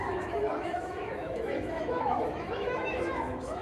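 Indistinct chatter of several visitors' voices, reverberating in a large indoor hall.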